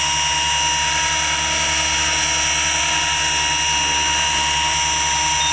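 Compass Atom 500 electric RC helicopter flying low: a steady whine of the electric motor and drive gears over the hum of the spinning rotors, unchanging in level.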